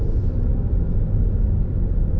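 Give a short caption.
Steady low rumble of road and engine noise inside a 1996 Buick Regal's cabin as it cruises, with a few faint clicks.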